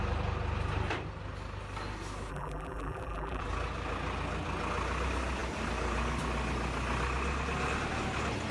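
XD926G 2-ton wheel loader's diesel engine running steadily and loudly, with a single sharp knock about half a second in.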